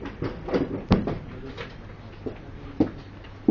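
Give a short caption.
Ballpoint pen writing in a paperback book on a hard counter: a string of irregular light taps and ticks as the pen meets the page.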